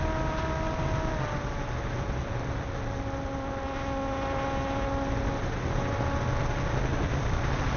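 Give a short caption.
Onboard sound of a Parkzone Spitfire Mk IX electric RC model: the propeller and electric motor give a whine that steps down in pitch as the throttle is eased, under loud wind rush.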